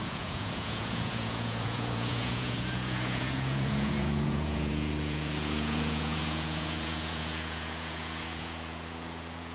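A motor vehicle's engine hum with a hiss of road noise, growing louder to a peak about halfway through and then slowly fading.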